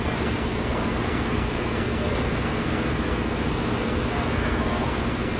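Steady mechanical drone of a running engine or motor, even throughout, with a faint light click about two seconds in.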